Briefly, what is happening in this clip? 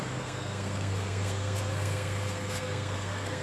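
A steady low mechanical hum with a few fainter overtones above it, swelling and easing slightly in level.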